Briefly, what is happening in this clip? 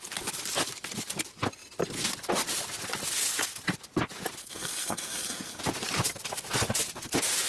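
Unboxing noises from a cardboard power-tool box.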